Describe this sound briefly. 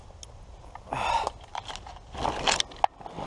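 Rustling and scraping of plastic tarps, sticks and brush being pushed past at close range.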